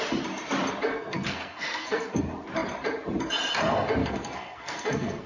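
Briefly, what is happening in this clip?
Electromechanical clock mechanism running, its electromagnet-worked levers and ratchet clicking and clattering at uneven intervals.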